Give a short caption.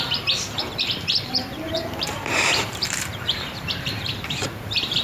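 Domestic chicken chicks peeping: many short high chirps.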